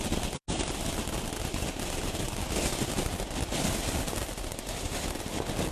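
Ground fountain firework spraying sparks: a steady crackling hiss. It cuts out for a moment about half a second in and dies away just at the end.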